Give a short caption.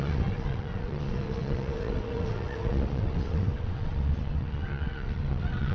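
Wind rumbling over the microphone on a moving chair swing ride.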